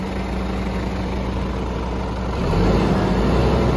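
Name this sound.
truck engine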